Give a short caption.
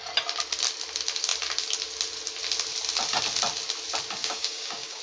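Chopped fresh coriander leaves sizzling and crackling as they land in a hot pan with a little oil, with the dry rustle of the leaves being pushed off a steel plate by hand.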